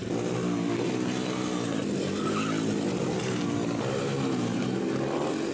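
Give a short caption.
Small motorcycle engine revving up and easing off again and again as the rider brakes, slides and accelerates through tight turns.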